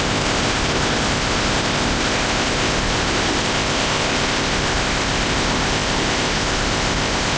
August 10th 2022, Uiam Dam after heavy rains